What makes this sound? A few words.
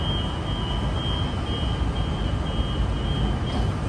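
electric train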